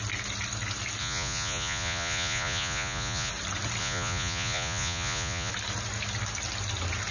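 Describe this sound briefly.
Fish steaks sizzling in hot oil in a frying pan: a steady hiss full of small crackles, with a few louder spits as more pieces go into the oil.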